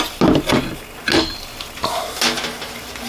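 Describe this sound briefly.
Handling noise: a series of knocks and light clatter as a DVR circuit board and small items are picked up and set down on a work mat.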